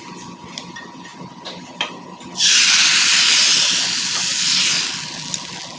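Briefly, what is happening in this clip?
Crepe batter sizzling as it is ladled into a hot non-stick frying pan.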